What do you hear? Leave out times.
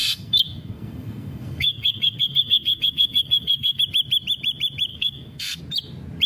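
Ashy drongo singing.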